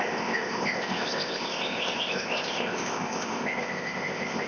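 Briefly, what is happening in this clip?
Steady rush of flowing water, with wild songbirds calling over it.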